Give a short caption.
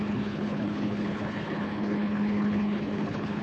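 Wood-Mizer LT70 band sawmill running under load, its engine running steadily while the band blade cuts through a pine log.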